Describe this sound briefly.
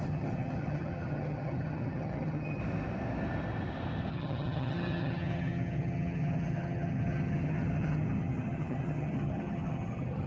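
Freight cars of a Norfolk Southern mixed freight train rolling past at a grade crossing, a steady rumble with steel wheels clacking over the rails, heard from inside a car stopped at the crossing.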